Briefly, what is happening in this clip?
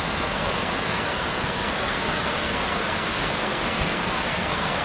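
Fast river rapids rushing in a steady, loud roar of whitewater.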